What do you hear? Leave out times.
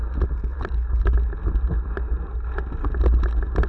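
Mountain bike descending a rocky trail, heard through a handlebar-mounted action camera: a heavy rumble of wind and vibration on the microphone with a constant clatter of tyres, chain and frame over stones.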